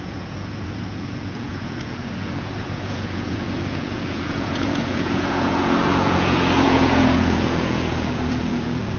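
A motor vehicle passing by: its engine hum and tyre noise grow louder, peak about six to seven seconds in, then fade.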